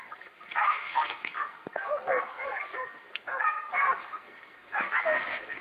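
Several hunting dogs yelping and barking in a run of short, repeated cries, faint in the brush.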